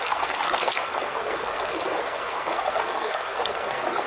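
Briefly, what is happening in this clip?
Shallow stream running over rocks: a steady rush of water, with scattered sharp clicks and small splashes from hands working in and beside the water.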